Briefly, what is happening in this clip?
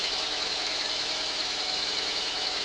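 1978 Roper 20T garden tractor's rebuilt 20 hp Onan flat-twin engine running steadily on its first start after the rebuild.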